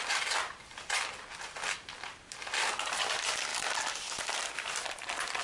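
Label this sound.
wrapping paper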